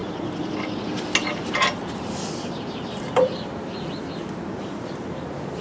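A few light metallic clinks and clicks, the sharpest about three seconds in, over a steady low background hum.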